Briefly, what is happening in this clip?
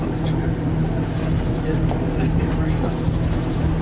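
Canal cruiser's inboard engine running steadily at low speed, a constant low hum, with a few short high chirps above it.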